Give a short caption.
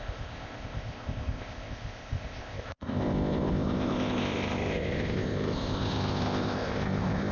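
A fast glacial river rushing under a footbridge. After an abrupt cut comes a much louder helicopter flying low close by, its rotor and turbine running with a steady hum under the rotor noise.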